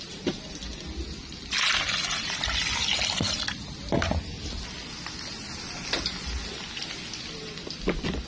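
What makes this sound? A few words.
liquid pouring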